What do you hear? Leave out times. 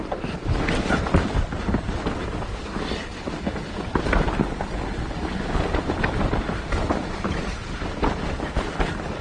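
Mountain bike riding fast down a dirt forest trail: wind buffets the camera microphone over a rumble of tyres on the ground, with frequent short knocks and rattles from the bike over bumps.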